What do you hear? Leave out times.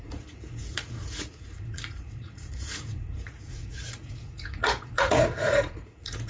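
Close-up eating of a breaded chicken burger in a paper wrapper: crinkling and tearing of the wrapper and crunchy bites, in several noisy stretches.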